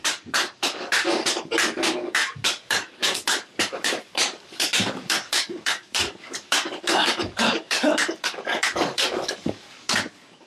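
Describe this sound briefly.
A penny being struck back and forth across a tabletop in a fast rally of penny pong.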